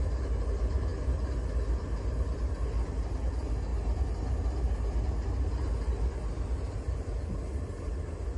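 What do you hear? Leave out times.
GE diesel-electric freight locomotives idling, a steady low engine rumble.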